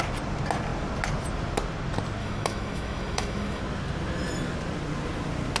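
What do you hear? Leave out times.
Knife chopping into fresh palmyra palm fruit.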